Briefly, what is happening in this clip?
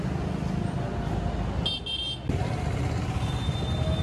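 Road traffic running steadily.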